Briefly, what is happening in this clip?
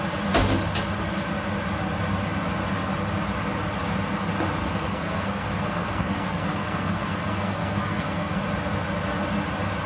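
Steady hum of a kitchen extractor hood fan.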